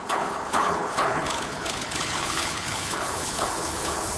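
A run of sharp knocks over a steady hiss of noise, the knocks coming close together in the first two seconds and a couple more later on.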